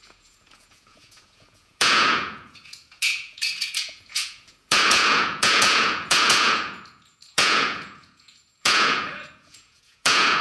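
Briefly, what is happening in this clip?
Pistol shots from a Sig Sauer TacOps 1911, fired mostly in quick pairs and short strings, each with a long echoing tail off the walls of an indoor range.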